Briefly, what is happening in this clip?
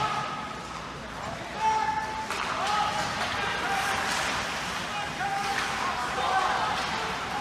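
Ice hockey play in a rink.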